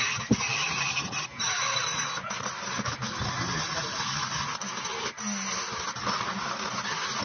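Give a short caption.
Small hand-held rotary tool spinning a pink abrasive stone bit against an old rusty steel turnbuckle, grinding off the rust: a steady high whine with a rasping grind, dipping briefly a few times as the bit is lifted and set down again.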